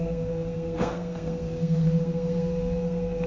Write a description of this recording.
intense and silent chello performance by Charles Curtis. clicking and crackling chairs, tension.